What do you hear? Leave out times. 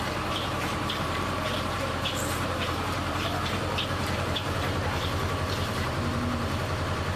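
Dairy cattle mooing several times.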